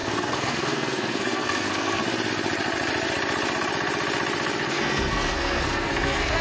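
Homemade power tiller's small single-cylinder engine running steadily, with a deeper low rumble coming in about five seconds in.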